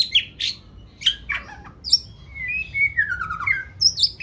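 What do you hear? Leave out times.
Male white-rumped shama singing: a fast run of repeated sharp notes.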